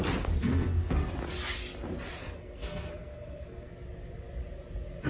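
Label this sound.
elevator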